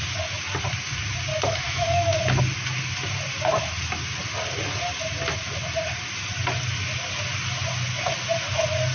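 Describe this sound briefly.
Sliced shallots sizzling as they fry in oil in a wok, with a wooden spatula scraping and knocking against the pan as they are stirred, many short knocks throughout.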